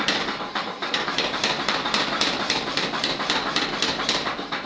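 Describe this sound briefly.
Power hammer pounding a red-hot iron bar in rapid, steady blows, drawing it out to a tapered point.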